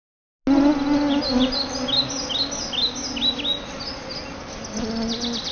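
An insect buzzing close by, its pitch wavering, over a run of short, repeated, downward-sliding bird chirps, with a quick trill near the end. The sound starts about half a second in.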